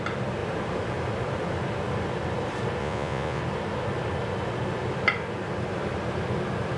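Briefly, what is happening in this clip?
Steady whirring hum of a kitchen fan, with a few faint clinks of utensils against a pot or bowl.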